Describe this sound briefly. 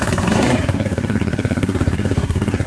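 Vespa GTS 300 HPE's single-cylinder four-stroke engine idling through a Scorpion Red Power aftermarket silencer.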